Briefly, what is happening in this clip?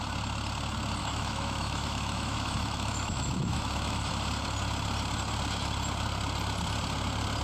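Tractor engine and its towed sugar beet harvester running steadily, growing louder as they approach.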